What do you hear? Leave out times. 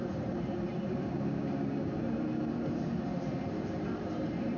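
Indistinct murmur of voices with a steady hum beneath it, in a large indoor arena.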